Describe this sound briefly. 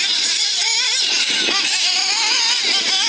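Two nitro-powered RC off-road cars racing, their small high-revving glow engines whining and constantly revving up and down as the throttle is worked.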